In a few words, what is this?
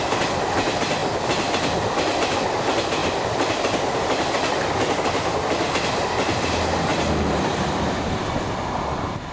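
train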